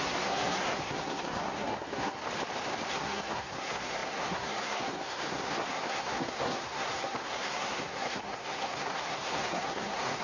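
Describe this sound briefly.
Sugar mill cane-preparation machinery running: the cane carrier and rotating cane knives make a loud, steady mechanical noise with a constant hum.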